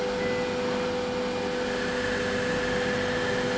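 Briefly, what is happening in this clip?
Dust extractor switched on with a click and running steadily.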